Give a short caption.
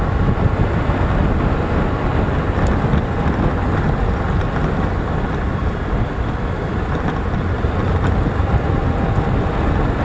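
Small single-cylinder four-stroke motorcycle engine running steadily at low speed on a dirt track, heard from the rider's own bike, with wind noise on the microphone.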